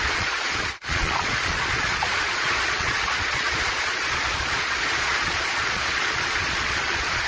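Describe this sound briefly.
Waterfall rushing steadily, a dense hiss of falling water. The sound drops out for an instant a few times.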